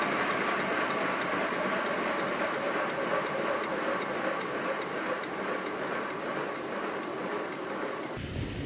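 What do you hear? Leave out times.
Sweet William 7¼-inch gauge locomotive running in reverse gear on compressed air, a fast steady hiss of air blowing through its open cylinder drain cocks with rapid beats of exhaust.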